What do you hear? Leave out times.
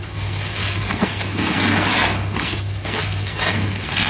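Soap-soaked foam sponges squeezed and wrung by gloved hands in thick suds: wet squelching and fizzing, crackling foam in repeated swells, over a low steady hum.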